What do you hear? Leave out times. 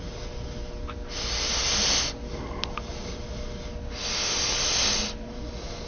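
Slow breathing close to a clip-on lapel microphone.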